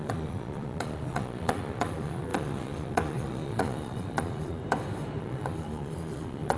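Stylus tip tapping and clicking on the glass of an interactive touchscreen board while handwriting: about a dozen sharp, irregular clicks. A steady low hum runs underneath.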